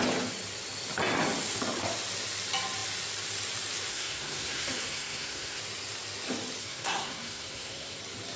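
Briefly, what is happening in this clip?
Water spinach sizzling in a hot wok as it is stir-fried, the sizzle slowly dying down. A metal spatula knocks and scrapes against the wok a few times.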